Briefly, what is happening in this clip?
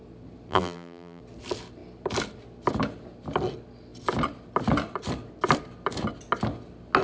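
Chef's knife chopping an onion on a wooden cutting board.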